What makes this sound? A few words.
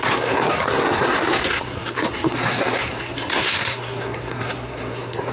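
paper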